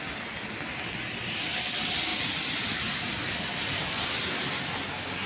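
Steady hiss of heavy rain falling, swelling a little about one and a half seconds in.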